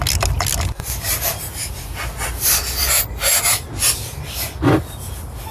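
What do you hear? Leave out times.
Hand ratchet on a long extension with a 5/8-inch spark plug socket, loosening and backing spark plugs out of a Saab 9-3's cylinder head. It gives irregular clicks, scrapes and small metal clinks in clusters with pauses between them, over a low steady rumble.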